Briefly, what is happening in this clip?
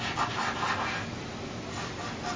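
Glow-paint marker tip scratching across the painting surface in three spells of quick strokes with short pauses between.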